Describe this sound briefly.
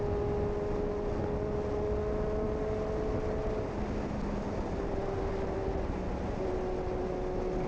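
Big motorcycle's engine running hard at highway speed in sixth gear, a steady high engine note under loud wind rush over the microphone.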